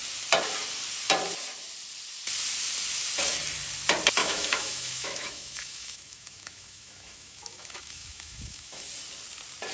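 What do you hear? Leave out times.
Chorizo sizzling on a gas flat-top griddle while a metal spatula scrapes, chops and clacks against the steel cooking plate.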